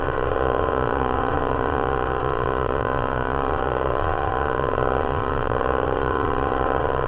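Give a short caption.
Simulated drone of an Avro Lancaster's four Rolls-Royce Merlin V12 engines running together. It is built from loudspeaker pulses in each cylinder's firing order, mixed with fan-heater noise standing in for the propellers. The sound is a steady, even hum with a fast low pulsing beat and does not change.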